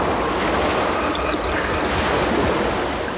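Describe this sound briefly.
Sea water splashing and churning with waves as a great white shark thrashes at prey on the surface. The rush swells louder a couple of times.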